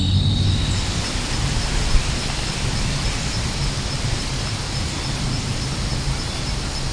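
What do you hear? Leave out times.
Outdoor woodland ambience.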